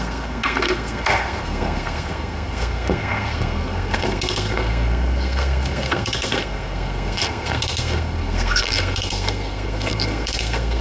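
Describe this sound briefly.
Ratchet handle clicking in short bursts as it works a cup-type wrench on the over-tightened oil filter of a 2008 Toyota Yaris 1.3 engine.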